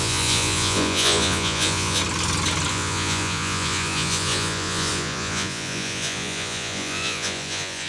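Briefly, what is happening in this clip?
A motor engine running steadily with a low hum.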